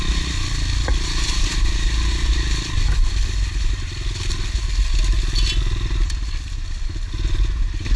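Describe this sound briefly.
Honda CRF110 pit bike's small four-stroke single-cylinder engine running as it is ridden along a rough trail, its note rising and falling with the throttle.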